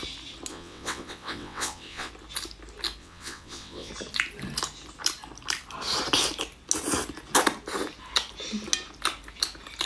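Close-miked eating: a person chewing and biting braised meat, with many short wet smacks and clicks of lips and mouth as pieces are torn off by hand.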